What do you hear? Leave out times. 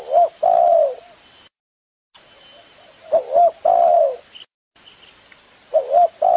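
Spotted dove cooing: a repeated short phrase of a few low coo notes.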